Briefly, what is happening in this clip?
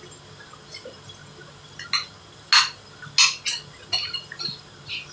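A spoon clicking a couple of times.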